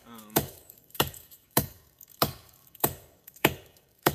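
Forest axe chopping into the trunk of a dry, long-dead Virginia pine while cutting the face notch: about eight sharp, evenly paced strikes, a little under two a second.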